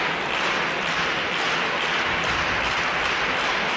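Arena crowd noise with scattered clapping from spectators.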